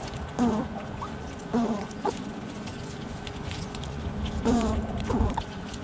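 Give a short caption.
An animal's short calls, about five of them, each dropping in pitch, with faint scattered light clicks between them.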